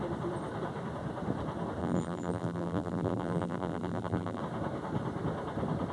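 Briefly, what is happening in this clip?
Steady rumble of a sailboat's engine running under way, with rushing noise mixed in.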